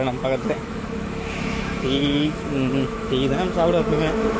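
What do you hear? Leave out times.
Voices talking in untranscribed conversation.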